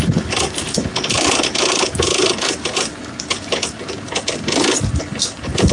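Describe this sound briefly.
Shopping cart rattling and clattering as it is pushed over parking-lot asphalt, a run of irregular clicks and knocks in uneven clusters.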